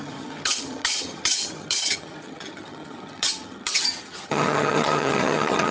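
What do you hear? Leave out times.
Makita abrasive cut-off saw grinding through steel plate, a steady harsh cutting noise.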